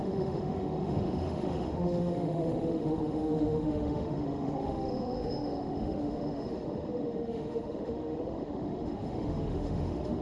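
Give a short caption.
Inside the cabin of a 2014 Nova Bus LFS hybrid-electric bus under way: the Allison EP40 hybrid drive gives a pitched electric whine that rises and falls with road speed, over the rumble of the Cummins ISL9 diesel and the road.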